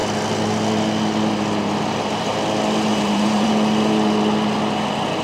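Electric motor and propeller of a small scratch-built foam RC plane humming steadily in flight, a little louder midway through.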